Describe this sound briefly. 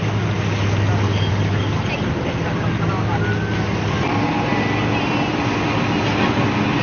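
Busy market street ambience: many people talking, with the steady hum of vehicle engines running.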